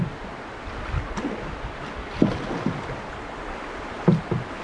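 Steady rush of river rapids around a canoe, with a few short splashes.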